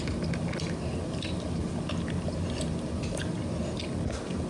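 A person quietly chewing a soft gummy candy, with faint scattered mouth clicks, and one louder knock a little over four seconds in.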